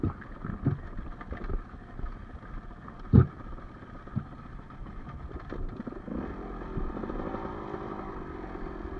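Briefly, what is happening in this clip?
Enduro dirt bike engine running.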